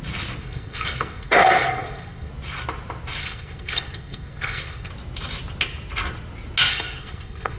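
Small metallic clicks and scrapes as a drain plug is turned out by hand from the rear differential cover of a 2000 Chevy Tahoe, with two sharper clinks, the first about a second in with a short ring, the second near the end.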